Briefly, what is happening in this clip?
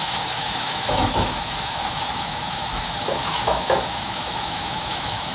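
Sliced peppers and onions sizzling in a hot oiled sauté pan, being sautéed down to caramelize.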